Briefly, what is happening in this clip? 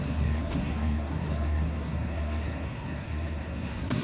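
KiHa 185 diesel railcar engines running loudly and steadily at a station platform as the limited express readies to leave.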